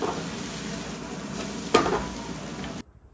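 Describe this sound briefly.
Dining-room clatter: a steady background hubbub with dishes clinking.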